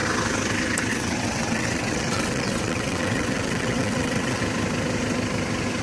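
Vehicle engine idling steadily, a constant low hum.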